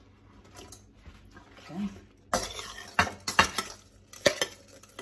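Metal fork stirring fried tofu cubes in a stainless steel mixing bowl, scraping and clinking against the bowl's side. The stirring starts about halfway through, with several sharp clinks.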